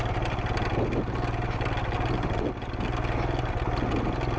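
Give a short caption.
Royal Enfield Himalayan's single-cylinder engine running steadily at low speed as the motorcycle rides over a rough, rutted dirt track.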